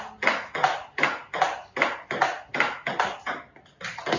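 Table tennis rally on a small table: the ball clicking in turn off the paddles and the table top, about two or three hits a second, with a brief gap about four seconds in.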